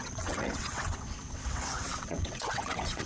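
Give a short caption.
Water sloshing and splashing with irregular handling knocks as hands work in a bucket and at the surface of shallow water.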